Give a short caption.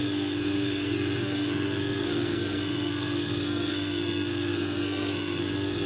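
Steady mechanical hum of a running motor-driven machine.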